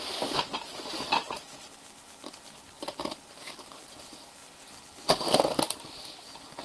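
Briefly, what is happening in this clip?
A cardboard shipping box being opened by hand: a knife slitting the packing tape, the cardboard scraping and tearing, and the flaps rustling and knocking as they are pulled open. The sounds come as irregular scratches and sharp knocks, with no steady rhythm.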